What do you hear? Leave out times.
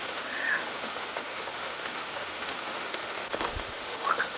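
Steady rain falling on grass and leaves, a light even hiss.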